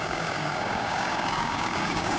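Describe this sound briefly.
Turbine-powered scale model Bell AH-1 Cobra helicopter flying a low pass, its turbine whine and rotor noise growing steadily louder as it approaches.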